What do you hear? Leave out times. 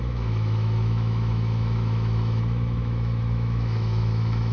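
Takeuchi TB016 mini excavator's diesel engine running steadily under hydraulic work, its note dipping and recovering a few times as the arm, bucket and dozer blade take load.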